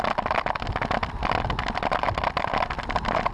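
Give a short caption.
Wind rushing over the microphone of a camera mounted on a road bike riding fast, with road noise from the tyres: a steady hiss with uneven buffeting.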